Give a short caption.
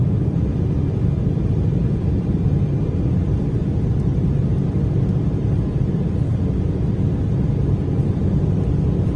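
Steady cabin noise inside an Embraer E190AR climbing after takeoff: the low drone of its GE CF34-10E turbofans mixed with the rush of airflow past the fuselage.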